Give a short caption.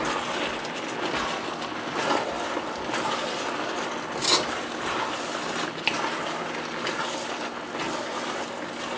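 Beef, noodles and vegetables sizzling steadily in a hot steel wok while they are stir-fried, with scattered clicks and scrapes of wooden and metal utensils against the pan.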